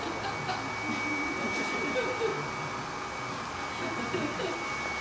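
A steady noisy hum with a thin, high, steady tone held throughout, and faint murmuring voices.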